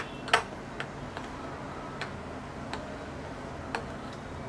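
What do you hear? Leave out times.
Metal spoon clicking against the side of a glass mixing bowl while thick besan batter is stirred.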